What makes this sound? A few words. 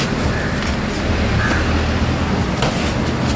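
bird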